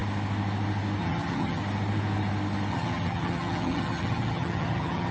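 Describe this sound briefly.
Diesel engine of an old crawler bulldozer running steadily as it pushes and levels soil.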